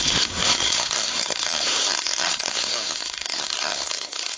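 MIG welding arc on thin aluminium, striking at the very start and then running with a continuous fizzing crackle as the bead is laid.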